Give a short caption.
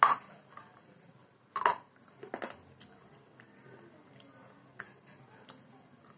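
Close-miked crunchy eating: a person biting and chewing a crunchy snack.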